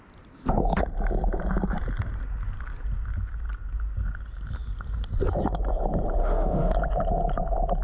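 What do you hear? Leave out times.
Water heard through a camera held in a mountain lake and creek.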